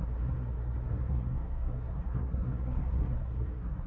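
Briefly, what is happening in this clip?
Car driving along a highway: a steady low rumble of engine and road noise, with a few faint clicks.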